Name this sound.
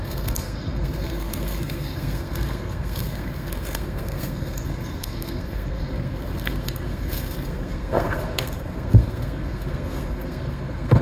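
plastic foil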